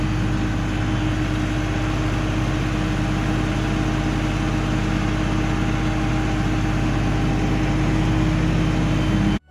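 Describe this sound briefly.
Kioti DK6010 compact tractor's diesel engine running steadily as its loader bucket pushes soil.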